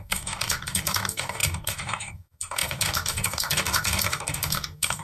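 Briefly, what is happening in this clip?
Typing on a computer keyboard.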